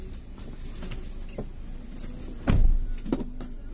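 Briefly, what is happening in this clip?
Car engine idling, heard from inside the stopped car's cabin.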